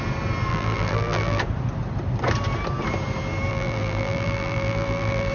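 Toyota Tundra 1794 Edition's power moonroof motor whining steadily as the glass panel moves. It stops briefly about one and a half seconds in, then starts again and runs on.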